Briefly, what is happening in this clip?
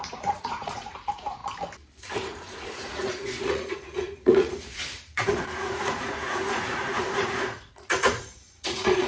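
Liquid ceramic glaze and water pouring and sloshing through a fine mesh sieve into a bucket while a hand works the slurry.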